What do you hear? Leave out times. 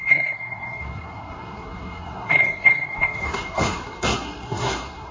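Scissor lift alarm beeping, two groups of three short high-pitched beeps.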